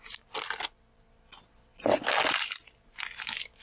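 Plastic bags of dried herbs and roots crinkling and rustling as they are handled and drawn out of a cardboard box, in several short bursts, the loudest about two seconds in.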